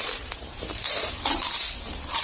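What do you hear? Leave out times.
Crisp fried wonton being bitten and chewed close to the microphone.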